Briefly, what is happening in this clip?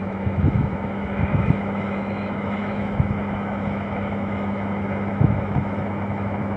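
Komatsu D65 PX bulldozer's diesel engine running steadily under load while it pushes earth, a constant engine hum, with gusts of wind buffeting the microphone now and then.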